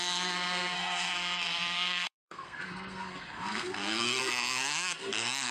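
Mini motocross bike engines running at a high, buzzing pitch. The sound cuts off abruptly about two seconds in, then an engine note rises and falls repeatedly as the throttle is worked through a corner.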